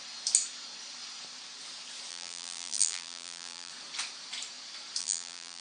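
Computer mouse button clicks: several short sharp clicks, some in quick pairs, over a faint steady hiss.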